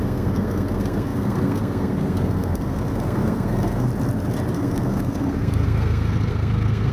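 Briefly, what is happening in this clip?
Sonalika 745 III tractor driving a thresher under load: a dense, loud rushing of straw being fed through and threshed over the engine.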